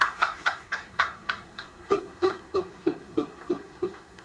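People laughing: a long run of ha-ha pulses, nearly four a second, that stops about four seconds in.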